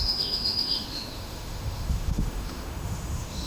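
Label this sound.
songbird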